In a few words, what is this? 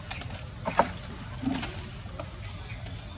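outdoor ambience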